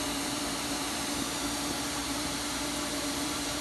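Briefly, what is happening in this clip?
TIG welder running a steady arc on 304 stainless steel, a constant hiss over a steady hum.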